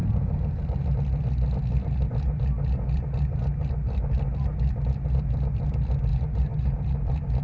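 Car engine running steadily with a low exhaust sound and a quick, even pulse to it.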